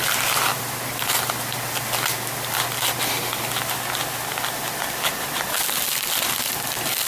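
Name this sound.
cellophane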